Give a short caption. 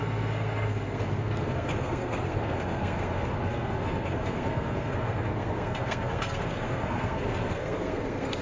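Engine of a Grad rocket launcher truck running under way, heard from inside the cab: a steady low drone over road and cab noise, with scattered rattles and knocks.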